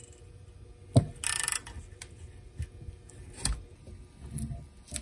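A few light clicks and one short rasp a little under one and a half seconds in, from handling a stainless hose clamp and the exhaust heat wrap on a turbo manifold.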